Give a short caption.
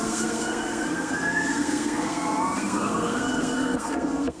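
Mazak Integrex mill-turn machine turning a flange under flood coolant.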